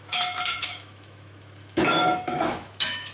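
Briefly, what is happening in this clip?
Cast iron Dutch oven and its heavy lid handled on a wooden board, with metal tongs among them.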